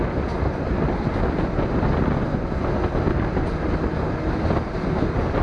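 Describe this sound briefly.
DR1A diesel multiple unit running along the line, heard through an open carriage window: a steady rumble of wheels on rail.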